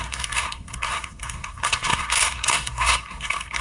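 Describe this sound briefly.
A plastic Rubik's-type puzzle cube being turned by hand.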